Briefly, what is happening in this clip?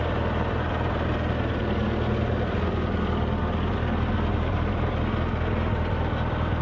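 Singer Monarch small tractor's engine running steadily at an even low speed.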